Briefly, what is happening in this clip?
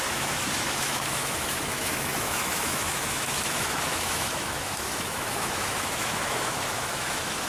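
A steady rush of wind and water washing along the shore, with a faint low hum underneath.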